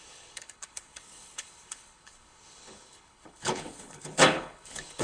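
Cordless drill driving a self-drilling screw through the sheet-metal wireway: a few light clicks as the screw is set on the bit, then, a little past halfway, three short loud spurts of drilling as the screw bites into the metal.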